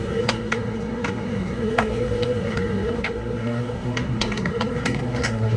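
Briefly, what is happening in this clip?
Light, irregular metallic clicks from a socket and extension turning out a 12 mm bolt on an outboard's lower unit, over a steady hum.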